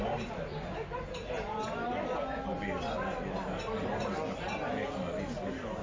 Restavracija Pecivo - relax ob 12h
Čas kosila pred restavracijo v starem predelu Nove Gorice
Nova Gorica, Slovenia, 20 June